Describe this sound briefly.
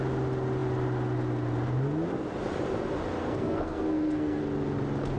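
BMW N52 inline-six in a 328i with its muffler and resonator deleted, heard from inside the cabin while driving: a steady exhaust drone.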